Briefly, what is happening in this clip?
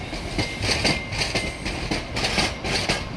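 NJ Transit passenger coaches rolling slowly past close by, their wheels clicking over rail joints in uneven clusters with a light squeal.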